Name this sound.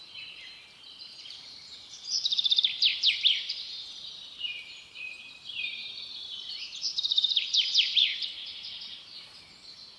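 bird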